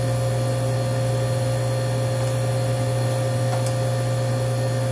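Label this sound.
freezer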